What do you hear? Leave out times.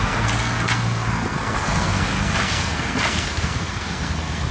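Cars driving past at low speed on a wet street, engines running, including Audi R8 supercars pulling past with a low engine drone.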